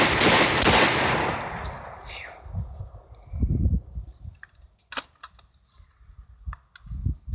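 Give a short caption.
Catamount Fury II 12-gauge semi-automatic shotgun firing about five rounds in quick succession, each shot echoing away.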